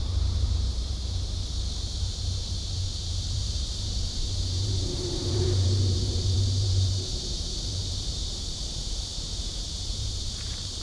壯圍鄉永鎮村, Yilan County - Bamboo forest
Bamboo forest, Sound wave, Windbreaks, Birdsong sound, Small village, Cicadas sound
Sony PCM D50+ Soundman OKM II